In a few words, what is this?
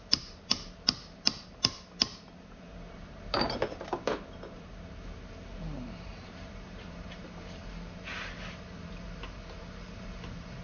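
hammer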